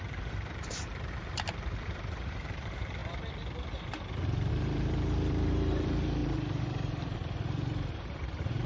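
Tractor engine running. It revs up, louder and higher, about four seconds in, eases back near seven seconds and picks up again near the end, as a tractor works against soft paddy-field mud. A few sharp clicks sound early on.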